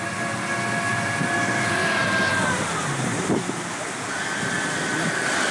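Twin Mercury Verado 350 supercharged six-cylinder outboards running at speed, with a steady whine over the rush of wind and wake water. The whine fades about two and a half seconds in and comes back a second and a half later.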